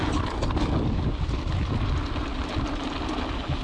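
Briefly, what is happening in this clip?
Wind buffeting the microphone of a camera riding on a mountain bike on an off-road trail, over steady rolling noise with scattered knocks and clicks from the bike.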